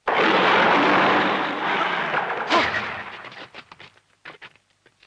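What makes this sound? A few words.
explosion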